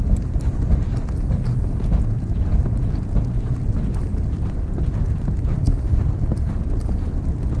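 Wind rumbling on the microphone and footsteps crunching on icy snow during a walk in a winter storm, with scattered sharp high ticks.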